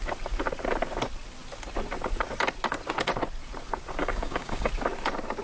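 Irregular small clicks and scrapes of a key being pushed and wiggled at a plastic motorcycle pannier's lock cylinder, with hands knocking and rubbing on the plastic case. The key is not going in: the owner later finds that the lock's little tab was facing the wrong way.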